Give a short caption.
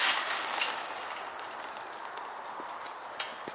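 Steel temporary-fence gate being worked open.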